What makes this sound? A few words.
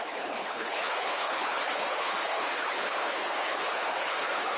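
stream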